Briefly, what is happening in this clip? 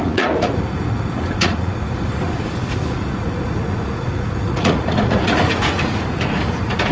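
Oil fan heater running with a steady low hum, with sharp clicks and knocks scattered through it as its plastic fuel tank is lifted out and handled.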